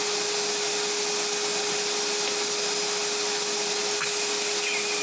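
Vacuum cleaner running steadily with a constant hum. A sharp knock about four seconds in, then a few knocks and brief high squeaks near the end.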